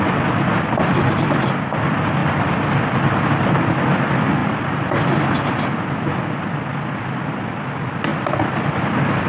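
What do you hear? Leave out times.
Rubber brayer rolling through tacky printing ink and over a carved woodblock, giving a steady sticky rubbing sound, with several sharp knocks along the way.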